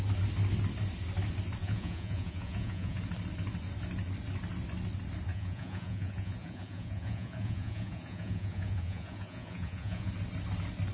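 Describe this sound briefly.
1955 Chrysler New Yorker Deluxe's engine idling steadily.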